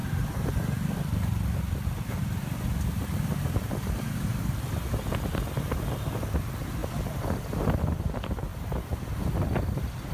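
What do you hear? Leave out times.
Wind buffeting the microphone over the running engine of a moving motor scooter, with the surrounding scooter and car traffic heard from the pillion seat.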